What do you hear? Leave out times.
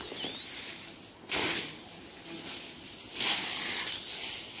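Bamboo leaves and stalks rustling and crackling as they are pushed aside and handled by hand, in repeated irregular bursts.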